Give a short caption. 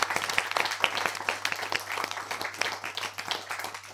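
Applause.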